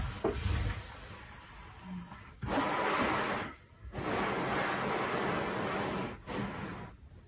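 An assembled cardboard jigsaw puzzle being slid and turned around on a tabletop by hand, scraping over the table. Short rubs come first, then two longer scraping stretches from about two and a half seconds in.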